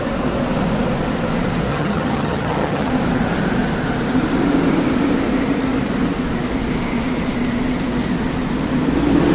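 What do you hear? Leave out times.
A dark, rumbling sound-design drone under the title cards.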